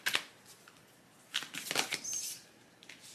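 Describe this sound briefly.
A deck of Moonology oracle cards shuffled by hand, a rapid run of papery card clicks.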